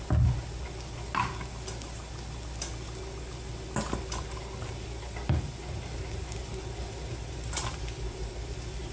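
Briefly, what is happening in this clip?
Scattered sharp clicks and light knocks of objects being handled, about a dozen spread irregularly.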